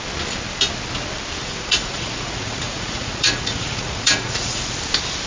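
Sharp metallic clicks of a metal spatula striking a large flat street-food griddle (tawa), about five at irregular intervals, the loudest two a little past the middle, over a steady hiss.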